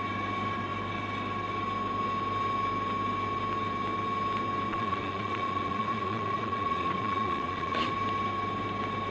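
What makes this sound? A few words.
machine hum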